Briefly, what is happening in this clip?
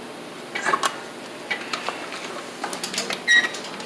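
Screwdriver clicking and scraping on the terminal screws and metal housing of a boiler control box as wires are fastened: irregular small clicks and scratches.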